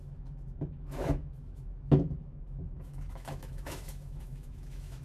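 Gloved hands handling a sealed cardboard trading-card box and its plastic wrapping: a few soft knocks and a louder thump about two seconds in, then rustling and crinkling of plastic.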